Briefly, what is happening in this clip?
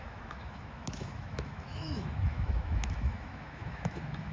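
Sharp slaps of a roundnet (Spikeball) ball being hit by hand and bouncing off the net in a rally.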